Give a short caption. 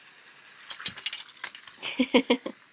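Plastic toy train set being handled.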